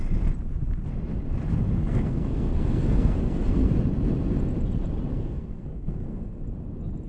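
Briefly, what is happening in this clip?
Wind buffeting a camera microphone in paraglider flight.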